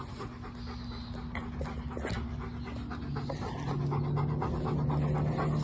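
A dog panting in quick, even breaths that grow louder from about four seconds in. One sharp knock sounds about two and a half seconds in.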